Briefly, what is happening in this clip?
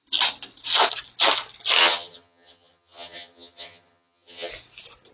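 Packaging crinkling and rustling as the A4 photo set is unwrapped and handled.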